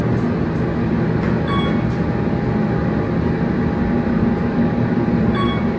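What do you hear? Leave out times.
Otis hydraulic elevator.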